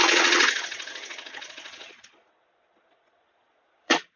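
USHA Janome Wonder Stitch electric sewing machine stitching through cloth at speed with a rapid, even clatter; its feed dogs are raised, so the cloth feeds forward normally. It slows and stops about two seconds in, and starts again near the end.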